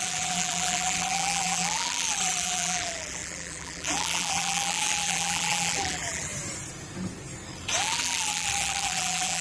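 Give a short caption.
Handheld angle grinder with an abrasive disc grinding the steel teeth of a crane's swing pinion gear. A harsh grinding hiss runs over the motor's whine, which sags each time the disc bites and recovers, in several passes with short let-ups. A few light knocks come before the grinder starts.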